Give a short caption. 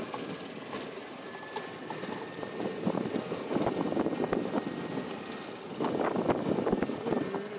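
Golf cart driving over fairway grass: its motor running steadily under many small jolts and rattles from the bumpy ride, with a faint thin whine through much of it.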